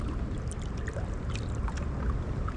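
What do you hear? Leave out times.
Wind rumbling on the microphone over water lapping and splashing lightly against shoreline rocks, with many small scattered ticks.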